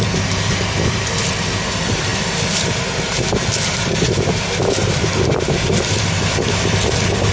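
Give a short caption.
A Kubota M7171's 6.1-litre diesel engine running steadily under load as the tractor pulls a reversible plough through the ground.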